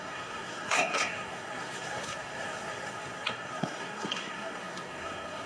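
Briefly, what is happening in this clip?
Field hockey stick hits.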